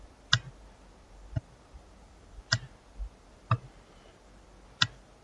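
Computer mouse clicking: about five single sharp clicks, irregularly spaced roughly a second apart.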